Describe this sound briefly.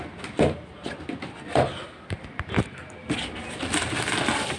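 Parcel wrapping being torn open and handled.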